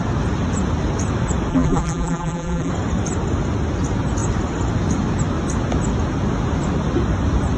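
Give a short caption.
Steady low rumble of roadside traffic, with many short, high-pitched chips from small birds scattered through it.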